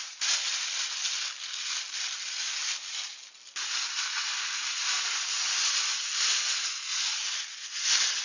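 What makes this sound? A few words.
plastic bag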